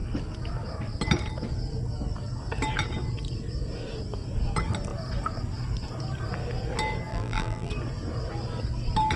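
A metal spoon clinking against a small glass bowl as sauce is scooped out and spooned over rice. There are several sharp separate clinks, the loudest about a second in and a quick cluster near the end.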